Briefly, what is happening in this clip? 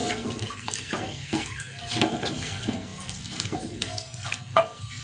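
Silicone spatula stirring and tossing shredded cabbage in a wok, scraping and knocking against the pan, with short squeaks, over a steady hiss of the cabbage frying.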